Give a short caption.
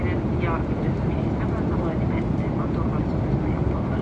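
Airliner cabin noise in flight: a steady, even rush of engine and airflow, with faint voices now and then.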